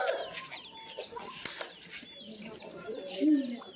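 Gamecocks, a Thai rooster and an Aseel, sparring and clucking. A loud call tails off at the start, and a short, loud low call comes about three and a half seconds in. Small birds chirp throughout.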